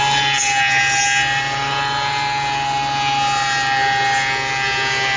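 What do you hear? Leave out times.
13-inch Ridgid benchtop thickness planer running with a high motor whine as a rough old board feeds through. The pitch sags while the cutterhead is under load and climbs back as the board clears.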